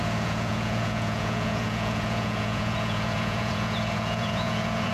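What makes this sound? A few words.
tractor engine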